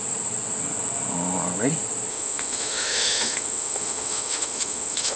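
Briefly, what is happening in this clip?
A steady, high-pitched chorus of insects that does not change.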